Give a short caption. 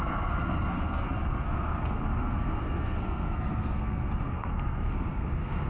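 Melbourne A-class tram and road traffic going by: a steady low rumble.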